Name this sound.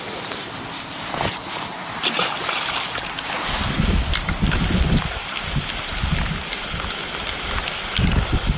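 wind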